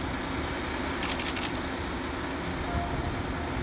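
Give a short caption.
Piper PA46-350P Malibu Mirage's turbocharged six-cylinder piston engine running steadily at low power, a low propeller drone, as the aircraft rolls out on the runway after landing.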